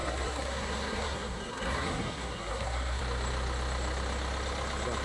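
Diesel engine of an Eicher 10.50 minibus idling with a steady low hum, briefly broken about two seconds in.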